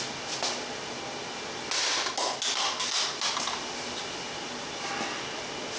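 An 8-inch chef's knife slashes through an empty cardboard paper towel tube about one and a half seconds in with one sharp hit. The cut pieces clatter and bounce on the wooden workbench for about a second and a half, and there is one more knock near the end.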